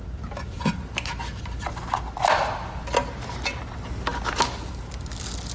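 Scattered light clicks and knocks as hands handle the bus's charging-receptacle housing and its orange high-voltage cables. The sharpest click comes about two and a half seconds in, with smaller ones around it.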